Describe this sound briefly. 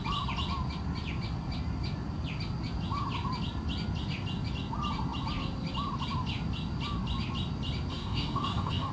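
Birds calling.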